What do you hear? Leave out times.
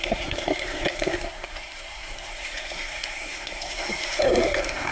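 Water sloshing and bubbling, recorded with the microphone underwater, so it sounds muffled. Crackles and clicks run through it.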